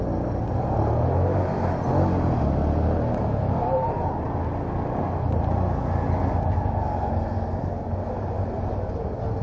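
Honda commuter motorcycle running at low speed in city traffic: a steady low engine rumble from the rider's position, mixed with the noise of the surrounding street traffic.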